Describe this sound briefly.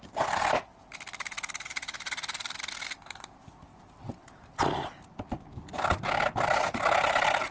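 Knife blade scraping and gouging at a hard dig-kit block, in bursts.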